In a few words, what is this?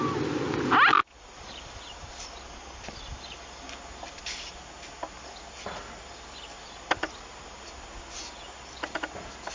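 horse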